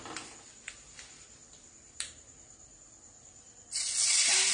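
Hot coconut-oil tempering of mustard seeds, dried red chillies and curry leaves poured into the curry, breaking into a sudden loud sizzle about four seconds in. Before that, only a few faint clicks.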